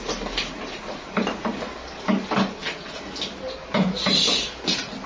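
Spatula stirring and scraping a wet flour dough in a plastic mixing bowl, with irregular soft knocks and clicks against the bowl's side as flour is added.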